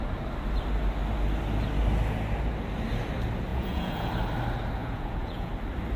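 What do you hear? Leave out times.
Road traffic: a steady hum of cars on the adjacent street, swelling several times as vehicles pass.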